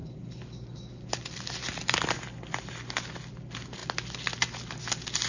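Plastic resealable pouches of diamond painting drills crinkling as they are handled and shuffled, in a string of light, scattered crackles.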